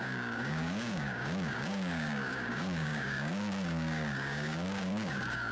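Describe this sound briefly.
Enduro dirt bike engine revving up and down again and again as the throttle is worked over rough trail, loud and close.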